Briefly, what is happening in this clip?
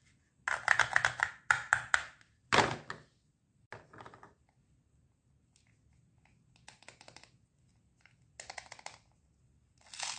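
Velcro joins on plastic toy cutting fruit and vegetables being pulled apart.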